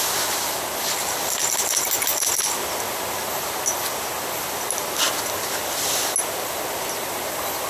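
Small bite-alarm bells on fishing lines jingling in a quick cluster about one and a half seconds in as they are hung on, then a few single faint tinkles, over a quiet low hiss.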